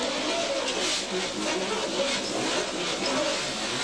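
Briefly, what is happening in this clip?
Bunker loader working ore underground, its motor note rising and falling under load over a steady rushing hiss as the bucket digs into the muck pile and tips the ore into the machine's bunker.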